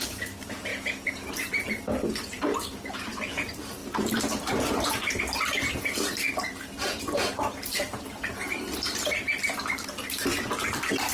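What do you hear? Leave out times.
Call ducklings splashing and paddling in shallow bathwater.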